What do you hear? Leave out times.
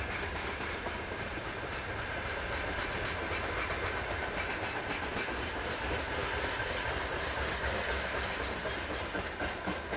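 Loaded freight train of open gondola wagons rolling past, wheels clattering over the rail joints with a steady rolling noise.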